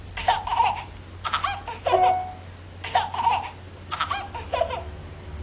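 A baby giggling and babbling in short bursts, about one a second.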